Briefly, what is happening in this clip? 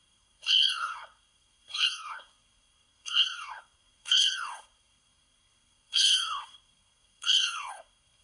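Kittens crying.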